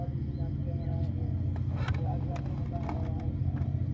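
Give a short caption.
A steady low mechanical drone, such as ship engines or generators running in a harbour, with faint distant voices drifting over it and a few light clicks.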